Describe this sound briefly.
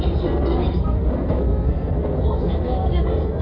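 Running noise inside a JR West 223 series 2000-subseries trailer car: a steady rumble of wheels and bogies on the rail with scattered clicks, heard from the passenger cabin.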